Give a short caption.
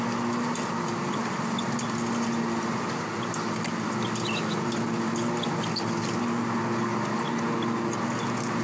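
Small finches feeding at a wire-caged tube feeder: many scattered light clicks and taps of beaks and claws on the metal cage and seed, with a few faint high chirps and a steady low hum underneath.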